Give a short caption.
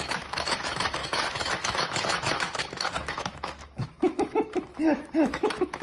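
Hungry Hungry Hippos plastic game clattering rapidly, with its hippo levers pressed over and over.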